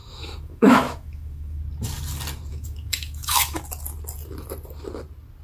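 Close-miked chewing and crunching of potato chips. A sharp crunch about half a second in is followed by softer chewing and a few more crisp crackles.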